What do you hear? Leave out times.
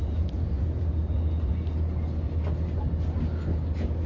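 Inside a diesel multiple-unit passenger train running along the line: a steady low drone from the engines and wheels, with scattered brief clicks and knocks from the track.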